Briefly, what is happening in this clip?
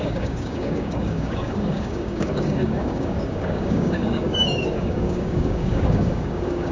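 Indistinct voices over steady outdoor noise.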